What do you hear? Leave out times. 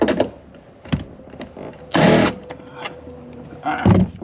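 Car interior trim being handled.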